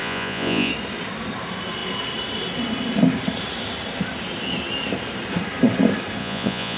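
Steady background noise of an open-air gathering, with faint indistinct voices in it, and a brief loud bump about six and a half seconds in.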